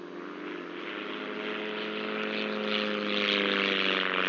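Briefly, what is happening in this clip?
Two Silence Twister light aerobatic aircraft flying a display, their piston engines and propellers droning. The engine notes glide up and down as they manoeuvre.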